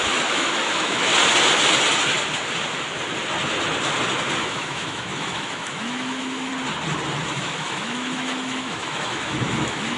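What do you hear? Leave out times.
Steady rushing noise that swells louder a few times.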